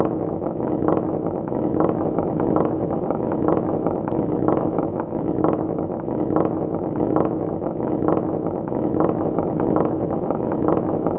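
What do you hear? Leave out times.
Marbles rolling down a spiral marble-run track.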